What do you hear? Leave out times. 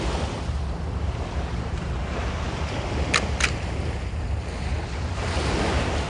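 Ocean surf washing onto a beach.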